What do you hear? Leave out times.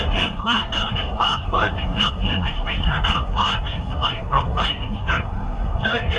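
Steady rumble of a passenger coach running on the rails, heard from inside the moving train.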